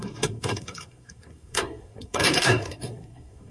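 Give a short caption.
Irregular small metallic clicks, ticks and scrapes of a screwdriver working on breakers and wiring in an RV power distribution panel.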